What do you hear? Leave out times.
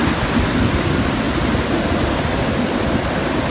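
North Sea surf.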